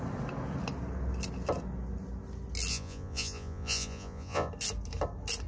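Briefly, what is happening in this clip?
Socket ratchet on an extension tightening the retaining bolt of a newly fitted ABS wheel-speed sensor: irregular runs of sharp clicks as the handle is swung back and forth, until the bolt is tight.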